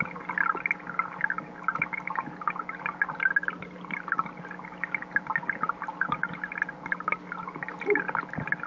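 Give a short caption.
Underwater sound of a shallow stream heard through a submerged GoPro: a dense, continuous crackle of small ticks and pops from trickling water, over a steady low hum.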